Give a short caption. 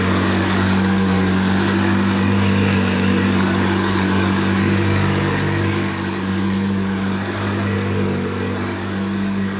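A few clicks.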